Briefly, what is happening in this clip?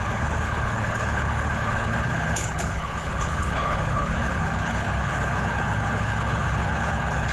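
A mooring boat's engines running with a steady low drone, heard inside the wheelhouse, with a few light clicks.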